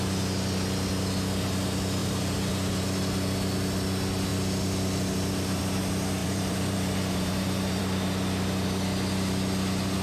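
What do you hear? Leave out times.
Wood-Mizer LT35 hydraulic sawmill running steadily, its band blade sawing through an eastern red cedar log.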